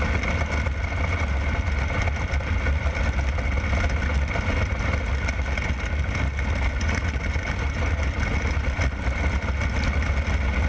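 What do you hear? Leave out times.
360 sprint car's V8 engine running hard at racing speed on a dirt oval, heard from the cockpit. The sound is loud and steady throughout, with a heavy low drone.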